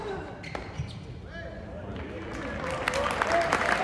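Tennis ball struck by rackets during a rally in an indoor arena, with sharp hits in the first second. Crowd noise and voices swell steadily over the last two seconds to the loudest point, with scattered clapping.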